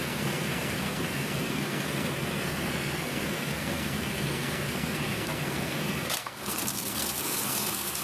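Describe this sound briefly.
1963 Frigidaire Custom Imperial washer with a Multi-Matic belt-drive transmission, its motor humming steadily as the basket spins.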